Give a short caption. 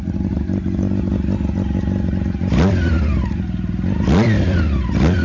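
Honda CBR400 inline-four engine through a LeoVince aftermarket muffler.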